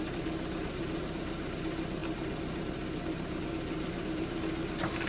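Car engine and road noise heard inside the cabin while driving: a steady low hum, with one brief click near the end.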